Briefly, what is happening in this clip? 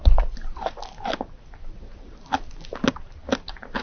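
Close-miked eating of chocolate whipped cream and a fresh strawberry: a dense, irregular run of wet mouth clicks and chewing.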